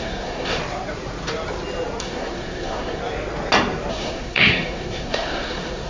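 A billiard cue tip striking the cue ball, then about a second later a louder crack as the cue ball hits the red, followed by a softer knock, over the quiet murmur of a hall.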